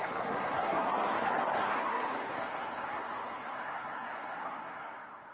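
Road traffic noise: a car going by on the street, loudest just under one and a half seconds in, then dying away and fading out at the end.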